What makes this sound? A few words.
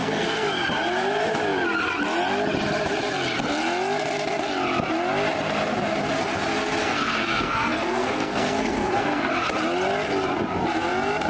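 car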